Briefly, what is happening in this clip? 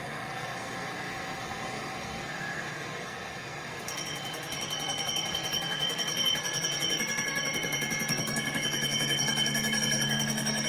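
Metal lathe running with an 1/8 inch carbide cutoff tool cutting into a spinning Honda GX160 sheet-metal recoil starter cup.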